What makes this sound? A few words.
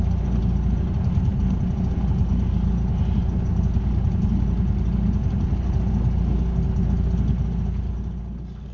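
outboard motor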